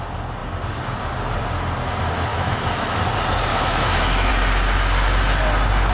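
Low rumble of a passing vehicle that builds steadily for about four seconds and is loudest near the end.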